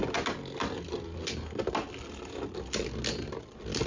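Two Savior Valkyrie Beyblades spinning in a clear plastic stadium, their steady whir broken by sharp, irregular clicks as the tops clash, about a dozen in a few seconds.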